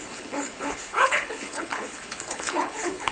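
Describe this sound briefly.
Week-old flat-coated retriever puppies squeaking and whimpering while they suckle: many short, high little cries, some bending in pitch, scattered irregularly throughout.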